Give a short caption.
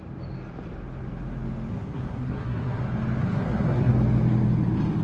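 Loaded log trucks' diesel engines passing one after another.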